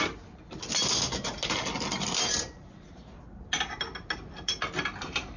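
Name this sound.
tools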